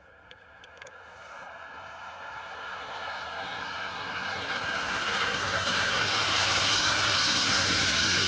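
A diesel commuter train approaching in push mode, cab car leading and a GE P40 locomotive pushing at the rear. Its rumble of wheels on rail, over a low engine hum, grows steadily louder. A few faint high clicks come about half a second in.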